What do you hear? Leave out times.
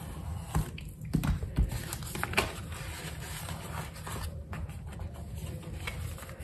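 Paper and card rustling and sliding as the pages of a handmade journal signature are pressed flat, lifted and turned over, with a few short taps and clicks.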